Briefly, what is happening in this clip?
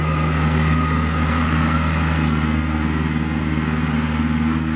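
Kubota B7800 compact tractor's three-cylinder diesel engine running steadily as the tractor is driven.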